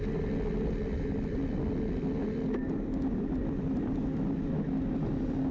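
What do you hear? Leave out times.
Steady road and wind noise of riding along at speed, with a humming drone that drifts slightly in pitch.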